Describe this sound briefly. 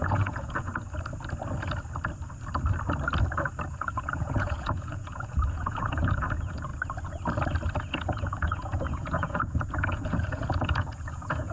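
Water splashing and rushing around a kayak on a river, a dense crackling wash with a steady low rumble underneath.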